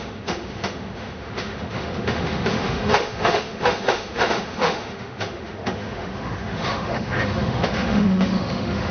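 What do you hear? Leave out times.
Wheels of CSX coal hopper cars banging over a railroad diamond crossing, a steady rumble broken by quick irregular clusters of sharp clacks as each truck crosses the gaps.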